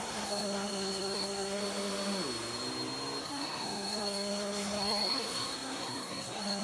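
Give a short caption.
Stick vacuum cleaner running on a rug, with a steady high whine. Its low hum drops in pitch and comes back up several times.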